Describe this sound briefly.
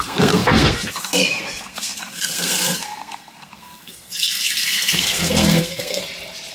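Kitchen clatter of short knocks and clinks as cups and a thermos coffee pot are handled.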